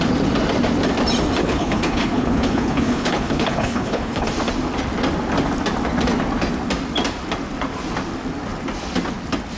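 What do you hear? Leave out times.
Two-foot narrow-gauge steam train passing.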